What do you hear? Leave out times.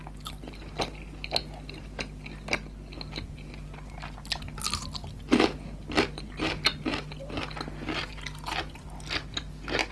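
Close-miked eating: bites into a toasted flour-tortilla chicken fajita wrap and a pickled cucumber, with irregular crunching and chewing clicks. A steady low hum runs underneath.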